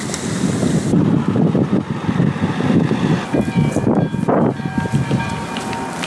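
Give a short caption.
Wind buffeting an outdoor microphone: an uneven low rumbling rush that swells and dips in gusts.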